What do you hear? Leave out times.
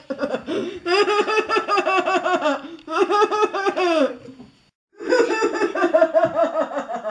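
A person's high-pitched laughing fit.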